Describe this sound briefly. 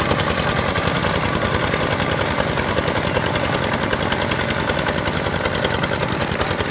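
Single-cylinder Kubota ZT155 diesel engine of a two-wheel walking tractor chugging steadily under load as it drives its steel cage wheels through deep paddy mud.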